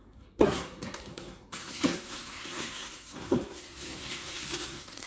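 Rustling and clattering handling noise that starts suddenly about half a second in, with a few short knocks.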